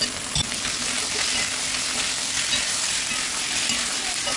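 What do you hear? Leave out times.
Beef, onion and cherry tomatoes sizzling as they fry in a non-stick pan, with a slotted spatula stirring and scraping through them in many small clicks.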